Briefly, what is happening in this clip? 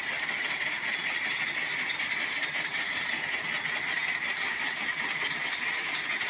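Tractor engine running while a trailed corn harvester chops dry corn stalks, with a steady high whine over the rumble of the machinery.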